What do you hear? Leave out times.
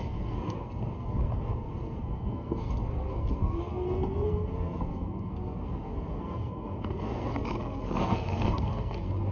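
Steady rushing noise and street traffic while riding an e-bike in city traffic, with scattered clicks and knocks.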